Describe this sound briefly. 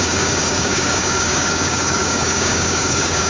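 1987 GMC pickup's engine idling steadily, with a steady high-pitched whine over the running.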